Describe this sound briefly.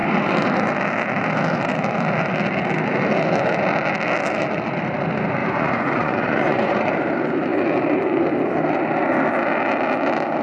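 Avro Vulcan XH558 flying its display, its four Olympus turbojets making loud, steady jet noise.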